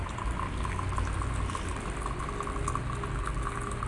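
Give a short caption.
Water trickling steadily from a small plastic watering can onto a potted plant.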